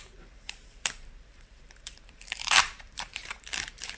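A foil Pokémon booster pack being torn open by hand: a few small clicks and crinkles of the foil wrapper, then a longer tearing rip, loudest a little before three seconds in, followed by more crinkling.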